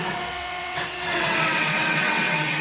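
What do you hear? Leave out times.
Dremel rotary tool with an abrasive cutting wheel spinning up to a high whine.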